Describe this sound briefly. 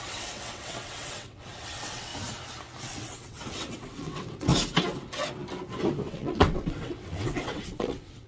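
Styrofoam packing block scraping and rubbing against a tight-fitting cardboard box as it is slid out and the box is moved aside: irregular scraping with a few knocks.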